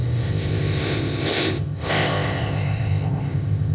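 A close, noisy breath, a long sniff in and then a breath out with a short break between, over a steady low hum.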